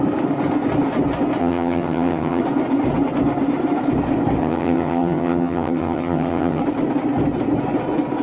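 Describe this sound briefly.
Loud, unbroken din of a dense festival crowd, with fast, heavy drumming pulsing underneath.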